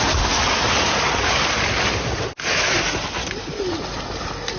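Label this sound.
leaves rustling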